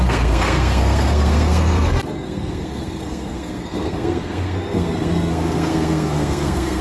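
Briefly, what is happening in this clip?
Cummins N14 diesel engine of a loaded International truck running as it hauls sand.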